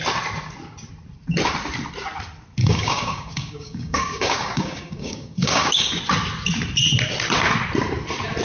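Badminton doubles rally: irregular sharp racket strikes on the shuttlecock and thudding footsteps, busier from about five and a half seconds in, with court shoes squeaking briefly on the hall floor.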